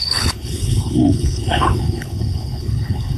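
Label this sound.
monkey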